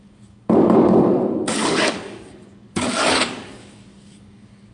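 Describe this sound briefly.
Brick trowel scraping and slicing wet compo mortar across a mortar board: three rough scrapes.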